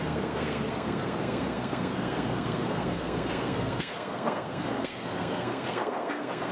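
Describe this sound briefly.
Sawmill lumber stacking machine running: a loud, continuous mechanical din of conveyor chains and machinery with frequent sharp knocks of boards.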